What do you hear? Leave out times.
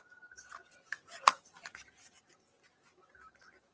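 A pack of football trading cards being opened and the cards handled: soft rustles and scrapes broken by sharp clicks.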